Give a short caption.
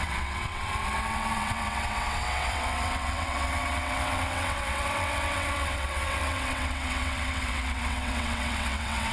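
Yamaha R6 sport bike's inline-four engine under way, its pitch rising and falling in long slow sweeps as the throttle is opened and eased, over a heavy rumble of wind on the microphone.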